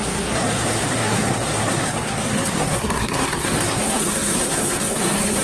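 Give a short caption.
Turbine police helicopter running on the ground.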